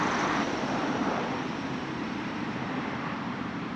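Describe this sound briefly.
Road traffic.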